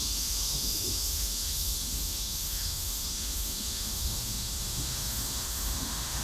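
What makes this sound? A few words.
cicada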